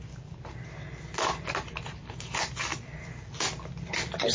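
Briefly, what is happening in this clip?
Small cardboard toy box being torn open by hand.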